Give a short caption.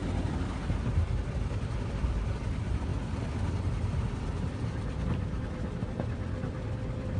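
Belanger tunnel car wash equipment working over a car, heard from inside the cabin.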